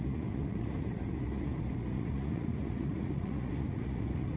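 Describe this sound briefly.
Steady, loud, low cabin rumble of a Boeing 737's engines and airflow, heard inside the cabin on approach with the flaps extended.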